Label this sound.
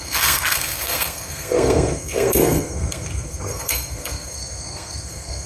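hand tools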